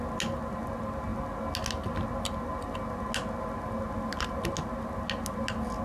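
Snap-off utility knife blade shaving thin slices off a bar of soft glycerin soap, giving a dozen or so crisp, irregularly spaced clicks.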